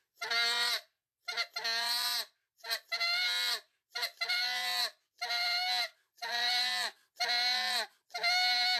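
Handheld Canada goose call blown in a string of about nine short, buzzy goose notes, roughly one a second. The buzz comes from a small air cavity and tongue pressure on the reed, the technique for the goose's aggressive train note.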